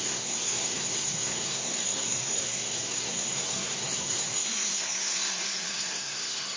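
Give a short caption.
Squirt 2 jet boat's gas turbine running with a steady roar and a high whine.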